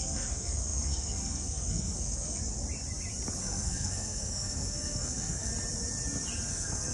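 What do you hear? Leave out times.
A steady, high-pitched chorus of insects, with short bird chirps now and then, over a low rumble.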